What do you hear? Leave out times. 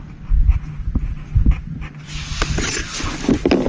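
A dog panting, over low, gusty rumbling of wind on the microphone.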